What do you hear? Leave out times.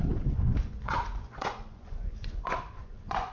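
Pickleball rally: about five sharp pops, unevenly spaced, as paddles strike the plastic ball, each with a brief ring.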